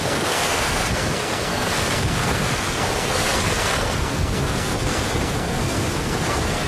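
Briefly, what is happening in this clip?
Steady wind buffeting the microphone over the rush of water along a moving boat, swelling and easing without a break.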